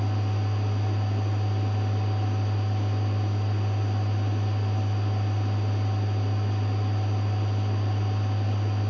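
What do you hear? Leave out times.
Metcal HCT2-120 hot air rework pencil blowing heated air at a low flow of about 3.5 litres per minute onto solder paste as it reflows: a steady airy hiss over a strong, constant low hum.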